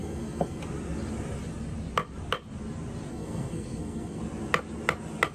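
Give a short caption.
A broad knife chopping and knocking into a green bamboo pole against a wooden block, cutting out notches: sharp, irregular knocks and clicks over a steady low background hum.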